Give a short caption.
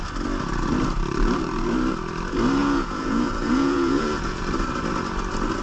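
Dirt bike engine revving up and down over and over.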